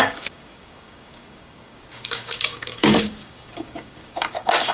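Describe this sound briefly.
Hard plastic clicks, knocks and clatter from a facial steamer being handled.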